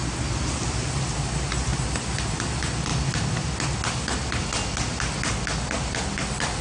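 A hand patting a cat's back in a quick, even run of light pats, about four a second, starting faintly about one and a half seconds in and growing louder.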